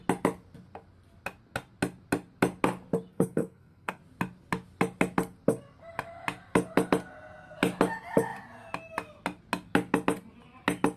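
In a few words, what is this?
mallet and chisel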